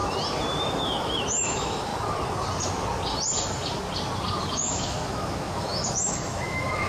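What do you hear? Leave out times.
Birds calling over steady outdoor background noise.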